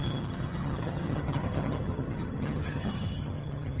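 A motor vehicle running on the street close by, a dense rumble that is loudest about a second in, with two brief high-pitched beeps, one near the start and one about three seconds in.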